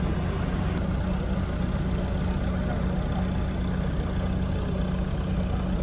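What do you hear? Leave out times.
Off-road vehicle's engine idling steadily, a low even hum with no revving.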